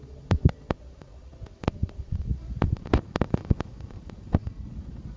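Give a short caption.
Irregular knocks and thumps, mostly low and dull with some sharper clicks, typical of handling noise rubbing and bumping a handheld camera's microphone. Faint steady tones sit underneath.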